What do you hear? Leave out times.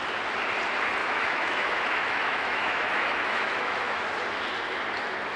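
Audience applauding in an ice rink.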